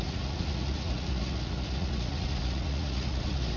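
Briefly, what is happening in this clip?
Semi-truck driving on the road.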